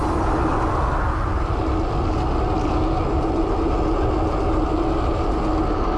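Steady rush of wind on the microphone and tyre hum on asphalt from a road bike moving at speed, with a constant low hum underneath.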